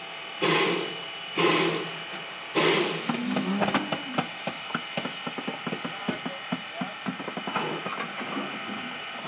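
Bridgton & Saco River #7 steam locomotive exhausting in a few chuffs about a second apart, then a run of clanks and rattles from the narrow-gauge cars' couplers and running gear as the train eases along slowly; the chuffs start again near the end.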